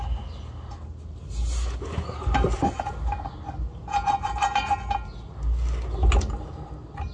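Steel nuts, bolts and the drive shaft flange clinking and knocking against each other in a few short clusters, with a brief metallic ring, as bolts are worked through the drive shaft's rubber flex disc (guibo) at the differential.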